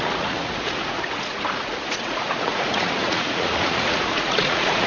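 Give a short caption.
Sea kayak under way: water splashing and lapping around the hull and paddle.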